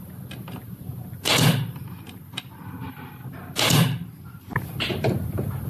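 Pneumatic nail gun firing twice, about two seconds apart, driving nails into a pine trim board; each shot is a sharp crack with a quick second snap. Softer clicks of the tool being handled follow.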